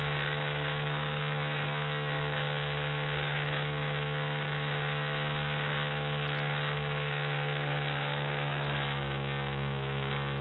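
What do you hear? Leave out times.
Glow engine of an RC Bellanca Decathlon model plane running at a steady high pitch in flight.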